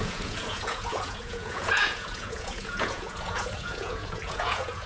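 Water splashing in a penguin pool as penguins swim after fish, with one louder splash about two seconds in.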